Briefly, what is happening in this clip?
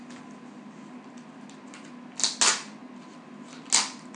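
Clear plastic shrink-wrap being peeled off a CD digibook.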